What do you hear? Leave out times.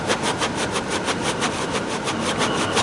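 Paintbrush bristles scrubbing back and forth over textured watercolour paper in quick, regular strokes, faint and even.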